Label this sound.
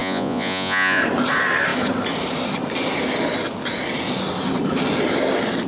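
aerosol spray can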